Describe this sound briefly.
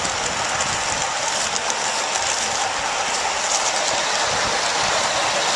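A 16mm-scale double Fairlie model locomotive and its coaches running on 32mm-gauge garden railway track.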